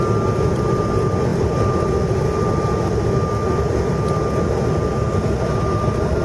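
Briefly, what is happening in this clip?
Steady cabin noise of a jet airliner on descent with its flaps extended: an even drone of engines and rushing air with a thin, steady whine above it.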